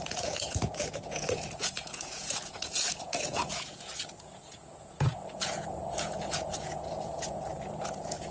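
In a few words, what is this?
slime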